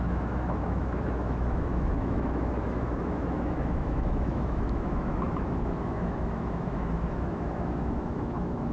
some busy ducks, cars crossing the bridge, a boat passing by on the oder river
the city, the country & me: january 3, 2014